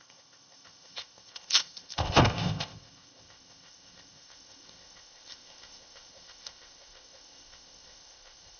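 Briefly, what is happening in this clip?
Insects trilling steadily at a high pitch in the background, with small clicks and rustles of wires being handled by hand.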